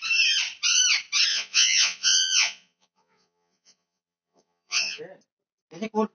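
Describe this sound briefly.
Pet parrot squawking: a quick run of five or six high-pitched calls.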